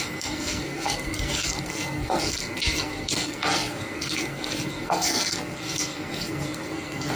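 A spatula scraping and knocking against an earthenware clay pot, stirring chopped brinjal into thick masala in irregular strokes.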